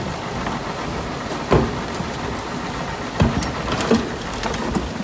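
Heavy earthmoving machinery running with a steady low rumble under a crackling, hissing noise, broken by three sharp knocks about one and a half, three and three and a half seconds in.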